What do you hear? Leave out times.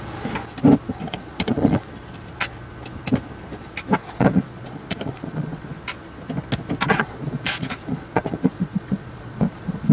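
Hands handling a metal avionics box and undoing its screws with a screwdriver: scattered sharp clicks and knocks of metal parts, screws and tools set down on a wooden table.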